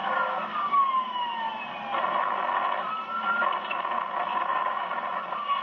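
Police siren wailing in slow sweeps, its pitch rising and falling, over the steady low hum of the patrol car's engine and road noise.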